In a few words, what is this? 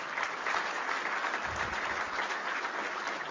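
applause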